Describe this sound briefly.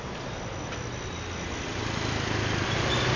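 Street traffic passing.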